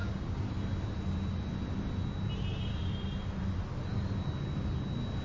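Steady rumble of a passenger train running slowly, heard from on board as it crosses a river bridge.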